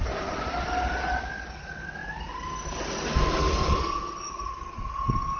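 Electric stacker's drive motor whining as it travels, the pitch climbing at first and then holding steady, over a low rumble from the wheels rolling on concrete.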